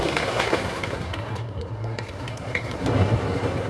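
Glass bottles clinking and breaking as a steel screw auger churns them along a metal trough, with scattered sharp cracks of glass over a steady low machine hum.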